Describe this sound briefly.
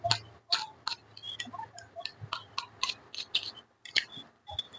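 Close-up eating sounds: wet chewing and mouth clicks of someone eating pinakbet vegetable stew, with wooden chopsticks tapping a glass bowl, in a quick, irregular run of sharp clicks.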